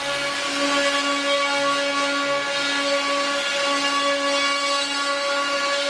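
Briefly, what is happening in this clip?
Multi-spindle 4-axis CNC router with rotary axes carving wooden cylinders: several spindle motors run together with a steady whine over the cutting noise of the bits in the turning wood.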